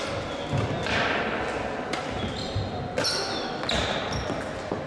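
Crossminton rally: sharp racket strikes on the speeder about once a second, with short shoe squeaks on the hall floor, echoing in a large sports hall.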